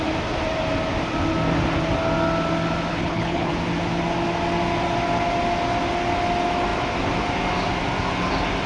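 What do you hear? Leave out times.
Electric commuter train pulling away and gathering speed, heard from inside the car.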